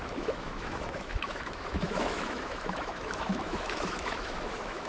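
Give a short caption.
Small lake waves lapping and splashing against shoreline rocks: a steady wash with frequent little splashes.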